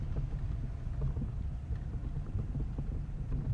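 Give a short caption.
Wind buffeting the camera's microphone, a steady low rumble.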